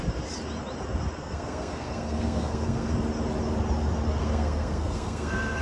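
Outdoor ambience: a steady low rumble that swells a little partway through, with faint insect chirring. Near the end a steady high tone with several pitches starts.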